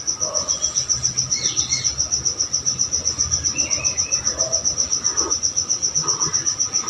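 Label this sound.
cricket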